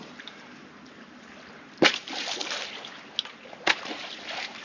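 Shallow seawater splashing and sloshing as a caught fish is released back into the water from a bag: a sharp splash about two seconds in with about a second of slosh after it, and a shorter splash near four seconds.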